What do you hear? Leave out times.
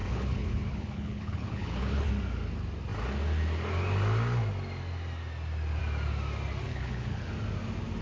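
Single-cylinder engine of a Honda Vario 150 scooter, bored up with a 59 mm piston, running through a CLD Racing C3 round aftermarket exhaust and revved up and back down several times.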